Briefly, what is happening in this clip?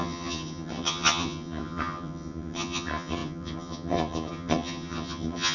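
Scattered light clicks and metallic taps of a screwdriver and wires against an electrical wall outlet as it is handled out of its wall box and the screwdriver is set to its terminal screws.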